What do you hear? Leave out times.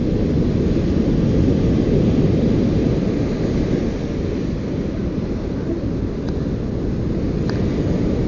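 Surf breaking on a sandy beach: a steady low rumble of waves.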